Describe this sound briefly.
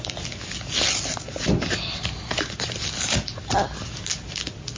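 Foil Pokémon booster pack wrapper being torn open and crinkled by hand, an irregular run of crackling rips and rustles.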